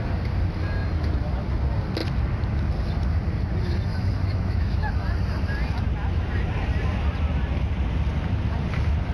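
A steady low rumble of wind buffeting a phone's microphone, with faint chatter from a crowd of onlookers.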